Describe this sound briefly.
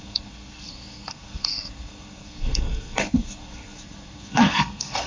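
Scattered light clicks and knocks of small plastic paint pots and a paintbrush being handled on a wooden table.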